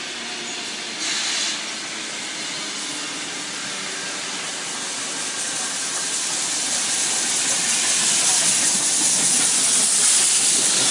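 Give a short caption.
Steam locomotive 3642 approaching and passing close, with wheels clattering on the rails, over a steady whine from an electric suburban train alongside.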